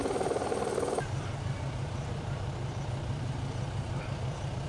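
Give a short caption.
Helicopter rotor and engine noise heard from inside the cabin, a steady rumble with fast rotor pulsing.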